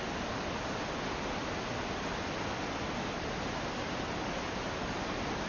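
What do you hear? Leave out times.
Steady, even rush of water, with no breaks or changes.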